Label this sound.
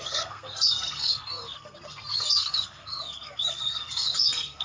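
chicks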